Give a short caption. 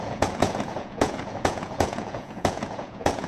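Fireworks going off in a rapid, dense run of bangs and crackles from aerial bursts.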